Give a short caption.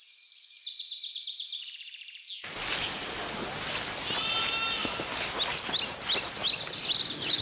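Woodland birdsong.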